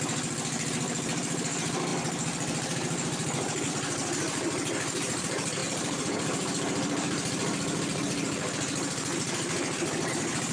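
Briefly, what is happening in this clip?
Engine of a small walk-behind double-drum road roller running steadily.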